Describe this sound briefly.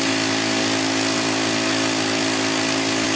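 Small gasoline engine of a floating gold dredge running steadily, over the rush of a fast creek.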